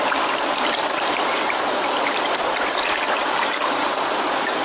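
A river's current running steadily along the bank, an even rushing hiss, with a few faint small splashes and ticks at the water's edge.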